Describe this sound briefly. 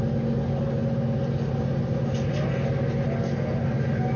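OceanJet fast ferry's diesel engines droning steadily under way, heard inside the passenger cabin as a loud, even low hum.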